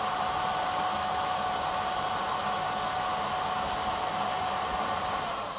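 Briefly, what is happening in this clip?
Yeedi Vac Max self-emptying base station's suction motor running, very noisy and steady with a high whine, drawing the dirt out of the docked robot vacuum's dustbin.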